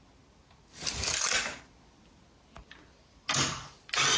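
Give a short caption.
Lego Technic shooting mechanism.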